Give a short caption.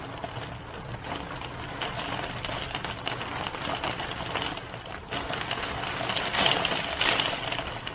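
Steady rain, many drops striking a hard surface in a dense rapid ticking, growing heavier and lighter in slow waves.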